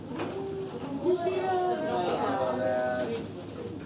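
Speech only: students talking among themselves in a classroom, several overlapping voices.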